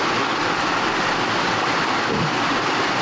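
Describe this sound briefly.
Small mountain stream running over a rocky bed close by, a steady rush of water.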